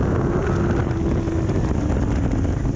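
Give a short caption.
Kawasaki Ninja 400 parallel-twin engine with an aftermarket full exhaust, running steadily under heavy wind noise on the microphone.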